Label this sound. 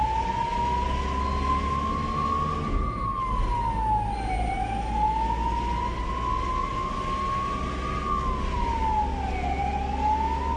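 ambulance siren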